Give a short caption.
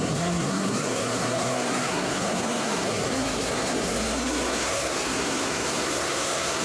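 Honda NR500 oval-piston V4 four-stroke racing engine running on a rolling-road dyno, its pitch climbing slowly and steadily as it pulls up through the revs under load.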